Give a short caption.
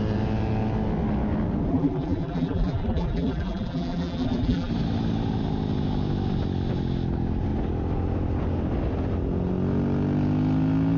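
Racing motorcycle engine heard from an onboard camera, accelerating with a climbing pitch that breaks at each upshift, holding steady at speed.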